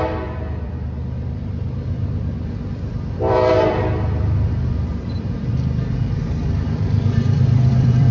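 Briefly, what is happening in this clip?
BNSF freight train's diesel locomotive approaching and passing, sounding its multi-chime air horn in repeated blasts.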